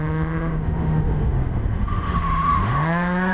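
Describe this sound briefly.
A small hatchback's engine, driven hard on a race circuit, revving up and down over and over as the throttle is worked through the corners.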